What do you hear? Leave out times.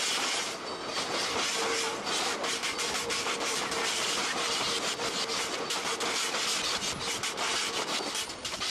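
A train running through a station, its wheels clattering over the rail joints in a repeated rhythm under a steady hum.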